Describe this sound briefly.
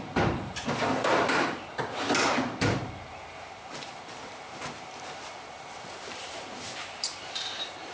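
Rummaging at a workshop storage cabinet.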